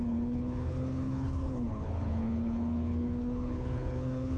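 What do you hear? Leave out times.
Small race car's engine heard from inside the cockpit, revving up and dropping again and again as the car accelerates, lifts and changes gear through a cone slalom.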